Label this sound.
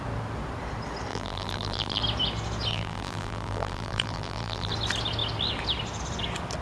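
bird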